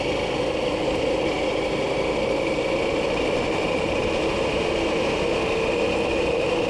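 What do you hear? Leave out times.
Motorcycle engine running steadily at cruising speed.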